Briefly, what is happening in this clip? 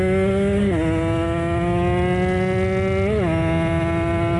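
Kawasaki Ninja RR 150 two-stroke motorcycle engine under way.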